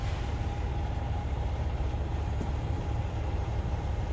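Semi truck's diesel engine idling, heard inside the cab as a steady low rumble.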